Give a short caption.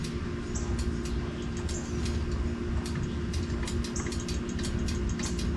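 Steady low electric fan hum, with light, irregular metallic ticks and clicks from hand work with a wrench at a brake caliper's bleeder screw.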